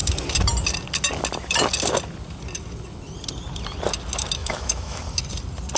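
Fibreglass tent pole sections clicking and clinking against each other as they are handled and fitted together, over a low steady rumble.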